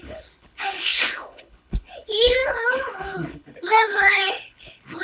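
A young child's high-pitched wordless vocalizing: three wavering calls, each up to about a second long, starting about two and a half seconds in. A short, sharp breathy exhale comes before them.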